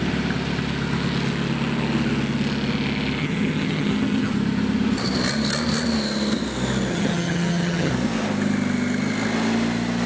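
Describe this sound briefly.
Souped-up tractor engine running steadily.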